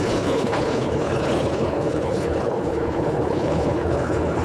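Motorhome driving slowly, with a steady engine and road rumble heard from inside the cab.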